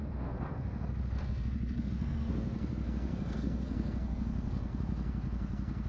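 Ducati motorcycle engine running at low revs with a steady, fast pulsing beat as the bike rolls slowly.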